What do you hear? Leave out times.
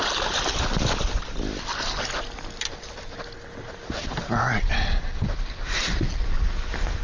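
Handling noise on a fishing boat's deck while a caught largemouth bass is unhooked from a crankbait: scattered knocks, clicks and rustling, with heavier low bumps a few times. A faint steady hum runs underneath most of the time.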